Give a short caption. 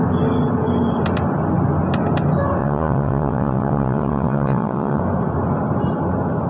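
Transjakarta city bus under way, heard from inside the cabin.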